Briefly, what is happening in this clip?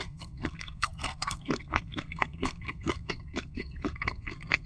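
Close-miked wet chewing of soft marinated raw shrimp and rice, a fast run of sticky smacking clicks.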